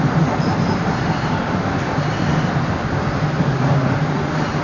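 MBTA Green Line light-rail car running between stops, heard from inside the car: a steady rumble of wheels on rail and running gear, with no sudden events.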